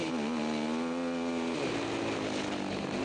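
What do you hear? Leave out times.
Sport quad (ATV) engine heard from on board under racing load, revving up and down continuously as it is ridden round a dirt motocross track. The pitch rises and falls again and again.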